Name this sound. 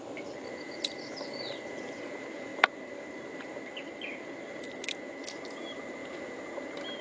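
water splashing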